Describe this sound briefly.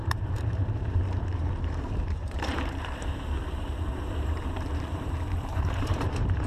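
Mountain bike riding down a rough dirt and gravel trail: a steady low rumble of wind on the GoPro's microphone and tyres on the ground, with scattered sharp rattles and knocks from the bike going over bumps.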